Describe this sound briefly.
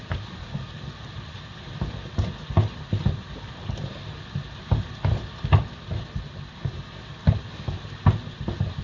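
Thick semovita being stirred and turned in a pot.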